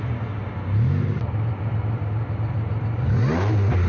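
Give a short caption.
Car engine and road noise heard from inside the cabin while driving.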